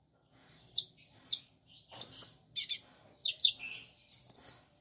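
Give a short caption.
Caged kolibri ninja sunbird singing.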